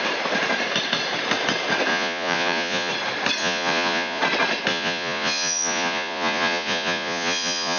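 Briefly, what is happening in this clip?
Passenger train coaches rolling past, wheels clattering over rail joints with a steady high squeal from the running gear and a few brief sharper whistles.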